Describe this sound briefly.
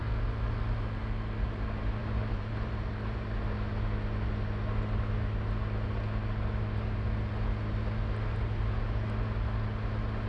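Honda Click i scooter's small engine running steadily while riding, with road and wind noise.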